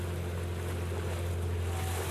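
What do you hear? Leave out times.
Boat motor running steadily, with wind gusting on the microphone.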